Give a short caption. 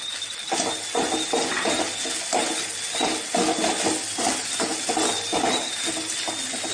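Idli pieces frying in oil in a metal kadai, sizzling with a steady hiss while being stirred.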